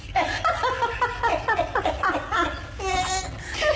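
A woman laughing in quick repeated bursts, about four a second, then a longer, strained high note of laughter about three seconds in.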